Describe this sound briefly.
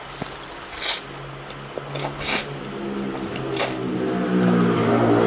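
Instant noodles slurped in a few short sucks, with chewing.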